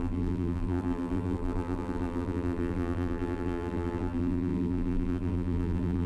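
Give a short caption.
Bajaj Pulsar NS200's single-cylinder engine running at a steady cruise on the road, heard from the rider's seat, its pitch dipping briefly a few times.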